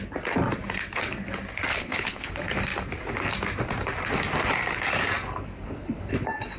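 Thin clear plastic bag holding soy-marinated crabs crinkling and crackling as it is torn open and handled, thickest in the middle. A single sharp click comes about six seconds in.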